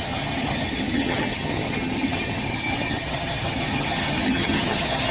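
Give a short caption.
Indian Railways LHB passenger coaches of an express rolling past at speed.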